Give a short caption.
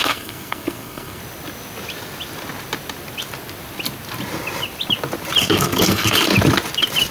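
Day-old chicks peeping.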